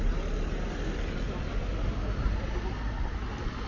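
Outdoor street ambience: a steady low rumble, from traffic or wind on the microphone, with faint voices of passers-by.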